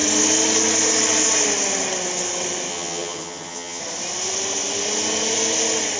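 Electric motors and propellers of an RC Cessna 336 Skymaster model running as it taxis on grass, a steady whirring hum with a high hiss. The pitch sags around the middle, climbs again, then drops away near the end as the throttle comes back.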